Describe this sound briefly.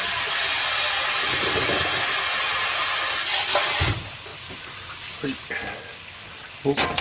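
Sauce and vegetables in a frying pan on a gas burner sizzling and bubbling hard as the liquid boils down.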